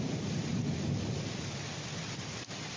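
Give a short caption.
Heavy rain falling steadily.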